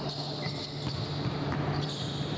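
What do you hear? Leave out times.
Basketball bouncing on a hardwood court as a player dribbles, with sneakers squeaking on the floor in short high-pitched chirps, all over a steady low hum in the gym.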